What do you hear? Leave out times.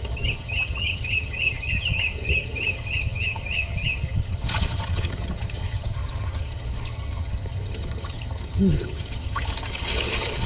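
Outdoor pond-side ambience: a steady high hiss throughout.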